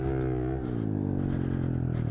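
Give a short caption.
Pit bike engine, heard close up on board, revving hard under race throttle. Its pitch climbs and falls repeatedly as the rider opens and closes the throttle and works through the gears.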